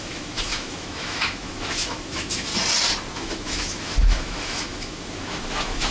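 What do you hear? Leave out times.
Handling of a cardboard shipping box.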